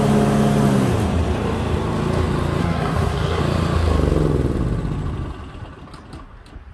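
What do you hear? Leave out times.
Walk-behind lawn mower's small gasoline engine running steadily.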